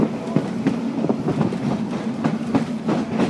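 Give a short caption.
Passenger railcar running at speed, heard from on board: wheels clicking and knocking over the rail joints over a steady rumble.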